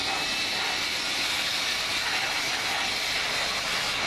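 Bosch GBL18V-120 18 V cordless blower running with a loud, steady rush of air and a faint motor whine as it blows dust off a welding machine.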